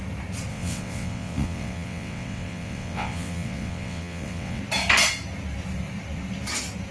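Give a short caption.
Kitchen utensils clinking and knocking every so often, including a cleaver on a wooden chopping board, over a steady low hum.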